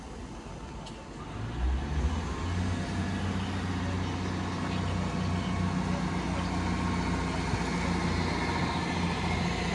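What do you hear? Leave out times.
Northern Class 158 diesel multiple unit running along the platform.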